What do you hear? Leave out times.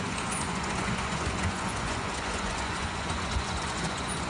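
Several HO-scale model trains rolling over the layout's track and turnouts.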